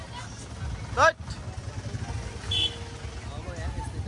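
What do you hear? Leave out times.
Low, steady rumble of an idling motorcycle engine close by.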